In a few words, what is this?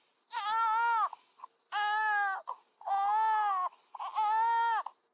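baby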